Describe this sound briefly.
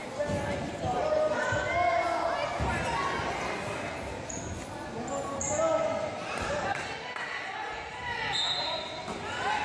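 A basketball bouncing on a gym's hardwood floor during play, with many voices from players and spectators echoing in the hall.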